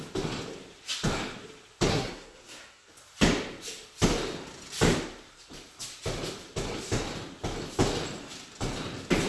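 Gloved punches landing on a Title 3-in-1 wall-mounted heavy bag: a string of sharp thuds, about one every half second, some coming in quick pairs.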